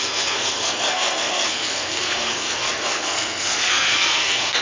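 A toothbrush scrubbing teeth: steady rough brushing that stops just before the end.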